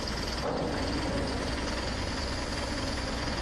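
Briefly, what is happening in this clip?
Steady low rumble of a vehicle's engine and road noise.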